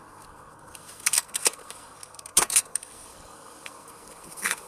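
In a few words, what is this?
car engine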